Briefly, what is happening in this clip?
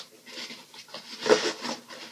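Handling noise as a grenade is worked into an ALICE ammo pouch's grenade pocket: irregular rustling and scraping of the pouch fabric and webbing with scattered clicks and knocks.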